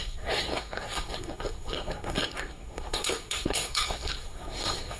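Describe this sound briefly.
A person chewing and crunching food close to a clip-on microphone, with chopsticks clicking against a bowl.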